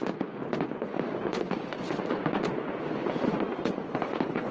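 Many fireworks going off at once across a city: an irregular stream of sharp bangs and pops over a continuous rumble of bursts.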